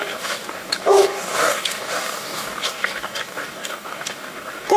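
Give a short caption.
A dog barking.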